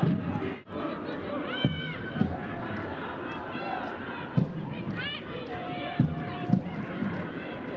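Sound from the pitch during a football match: shouting voices and a few sharp ball kicks over steady stadium background noise. The sound drops out briefly about half a second in.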